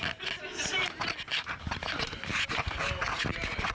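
Indistinct voices with a string of quick footsteps and knocks, as people go down a stairwell.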